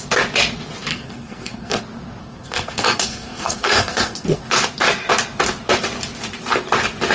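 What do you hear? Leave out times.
Tarot deck being shuffled by hand.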